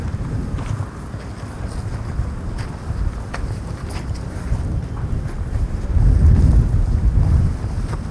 Al-Qahira, Ägypten - wind & stones
recorded during a soundArtWorkShop held by ludger hennig + rober rehnig @ GUC activityWeek 2012 with:
nissmah roshdy, amira el badry, amina shafik, sarah fouda, yomna farid, farah.saleh, alshiemaa rafik, yasmina reda, nermin mohab, nour abd elhameed
recording was made with:
2 x neumann km 184 (AB), sounddevice 722